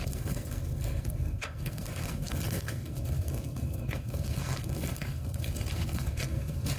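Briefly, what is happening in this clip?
Bare hands squeezing and crumbling gritty charcoal lumps, making a continuous crunching, rustling grind of grit with crumbs trickling through the fingers. Scattered sharp crackles come through as pieces snap.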